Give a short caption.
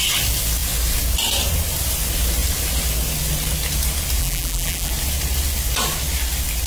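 Egg and bean sprouts sizzling in a hot metal wok as they are stir-fried with a metal spatula.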